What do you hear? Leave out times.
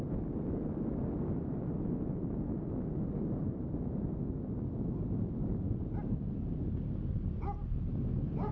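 A car driving along a narrow lane, heard from on board as a steady noise of engine, tyres and wind.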